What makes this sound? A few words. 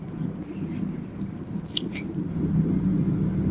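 room ambience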